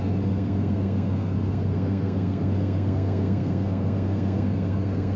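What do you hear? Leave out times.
Single-engine propeller floatplane in cruise: a loud, steady drone of engine and propeller with a constant low hum.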